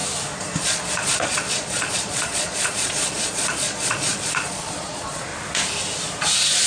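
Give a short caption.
Wooden rolling pin rolling and rubbing back and forth over a round wooden board as a thin dough wrapper is rolled out, in quick repeated strokes with light clicks of wood on wood.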